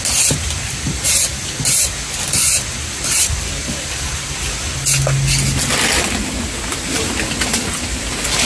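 A series of short scrapes and light clinks from chopsticks working stew out of a metal camping pot into a stainless steel bowl. The strokes come roughly every half second to a second, with a gap and then two more.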